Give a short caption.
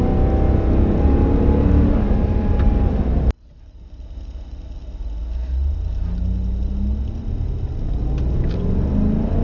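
6.4-litre HEMI V8 of a 2017 Ram 2500 Power Wagon on its stock air intake, heard from inside the cab as the truck accelerates from a slow roll.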